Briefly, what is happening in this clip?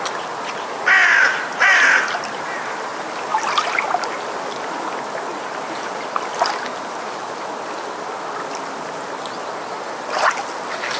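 Birds calling outside.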